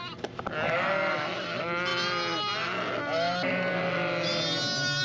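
Lambs bleating, many calls at higher and lower pitches overlapping one another, with a few sharp knocks in the first second.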